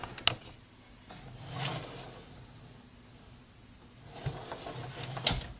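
Handling sounds of an air fryer on a sliding appliance caddy on a countertop: a few light clicks and knocks near the start and again near the end, with a soft brushing sound about one and a half seconds in.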